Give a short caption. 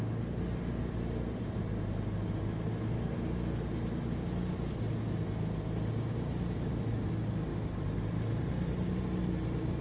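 Jaguar E-Type's inline-six engine idling steadily.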